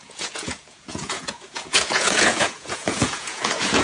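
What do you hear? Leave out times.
Cardboard shipping boxes being opened by hand: scissors working at packing tape, and cardboard flaps rustling, scraping and tapping in irregular bursts.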